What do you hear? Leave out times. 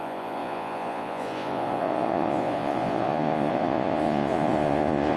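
A Bombardier Toronto Rocket subway train pulls into an underground station. The rumble of its wheels on the rails grows louder as it runs along the platform, with steady whines as it slows.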